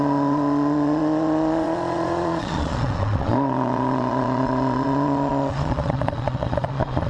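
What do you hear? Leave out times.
Ferrari F40 twin-turbo V8 with a Tubi Style exhaust pulling hard through the gears, its pitch climbing steadily in each gear and dropping sharply at each of several upshifts.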